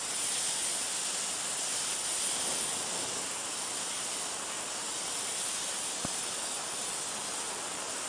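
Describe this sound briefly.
Water jet from a 3000 psi pressure washer spraying a plastic lawn chair, heard as a steady high hiss that swells and eases as the jet moves; the washer's engine is barely heard.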